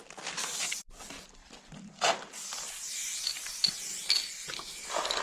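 Aerosol spray-paint can hissing as black lines are sprayed, cutting out briefly about a second in and then starting again, with a few short knocks in between.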